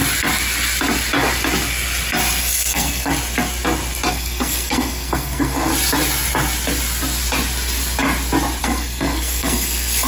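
Ground pork frying in a skillet, a steady sizzle with frequent sharp crackles and ticks as it is stirred with a wooden spatula.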